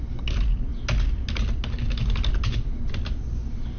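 Typing on a computer keyboard: an irregular run of keystroke clicks, quickest in the middle, as one short word is typed.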